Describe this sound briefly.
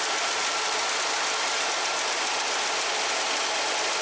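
Kubota ARN460 rice combine harvesting, its diesel engine and threshing machinery running steadily under load as a loud continuous drone with a faint steady whine.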